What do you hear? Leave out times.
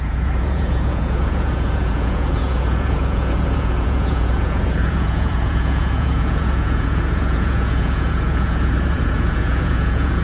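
Vehicle mechanical sounds in three stretches. First comes a steady low running drone.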